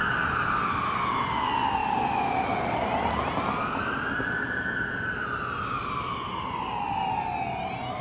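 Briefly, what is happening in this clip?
A fire engine's diesel engine rumbles as it pulls out.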